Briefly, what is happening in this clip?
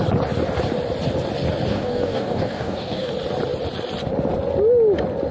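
Onewheel electric hub motor running with a steady whine as the board rolls over a rocky trail.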